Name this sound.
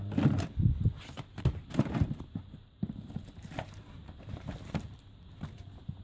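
rustling papers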